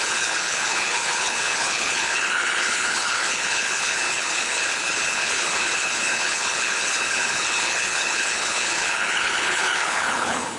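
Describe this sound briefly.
Scotch-Brite abrasive belt running against the turning journals of a Ford GPW Jeep crankshaft on a Storm Vulcan crankshaft grinder: a steady hiss of the belt polishing the steel, with a faint whine from the belt attachment.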